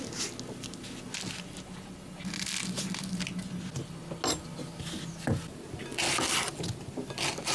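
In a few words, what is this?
kitchen utensils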